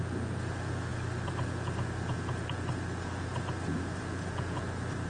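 Steady low hum and hiss of the recording's room background, with a few faint clicks; the sharpest, about two and a half seconds in, fits a computer mouse click on a button.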